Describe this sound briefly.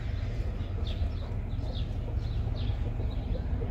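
Birds calling in short, falling chirps, repeated on and off, over a steady low rumble.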